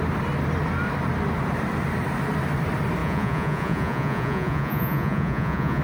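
Steady engine and tyre road noise heard from inside a moving car's cabin as it drives through a road tunnel.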